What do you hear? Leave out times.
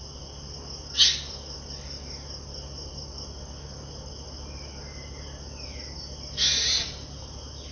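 A steady, high-pitched insect chorus of chirring crickets over a low steady hum, with scattered faint bird chirps and a few sharp clicks.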